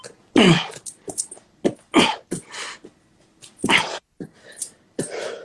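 Person breathing hard under exertion: about eight short, sharp exhales at uneven intervals, the first with a brief grunt.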